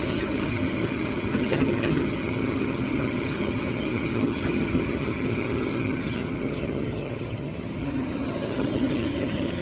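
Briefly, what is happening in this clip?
Kobelco SK210HD tracked excavator working: its diesel engine runs steadily with a whine over it as the bucket is lifted and the boom swings, with a few short knocks.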